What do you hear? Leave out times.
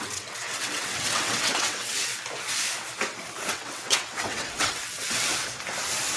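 A large cardboard box of flat-pack furniture being handled and tipped up: cardboard scraping and rustling with scattered knocks.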